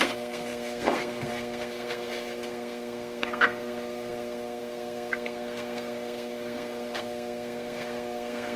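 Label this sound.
rag wiping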